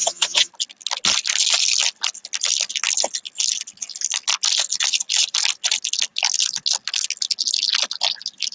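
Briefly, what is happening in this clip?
Foil wrapper of a trading-card pack crinkling and tearing as it is peeled open by hand.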